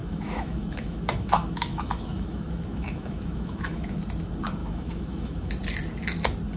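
Screw cap of a plastic juice bottle being twisted by hand, giving scattered plastic clicks and crackles as the cap is worked to open it, with a cluster about a second in and another near the end. A steady low hum runs underneath.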